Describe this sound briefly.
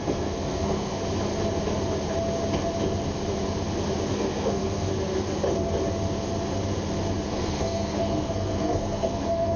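Ohmi Railway MoHa 220-series electric railcar running steadily, heard from inside the car: a continuous rumble with a steady whine from its nose-suspended (tsurikake) traction motors and gearing, and wheels clicking over the rail joints.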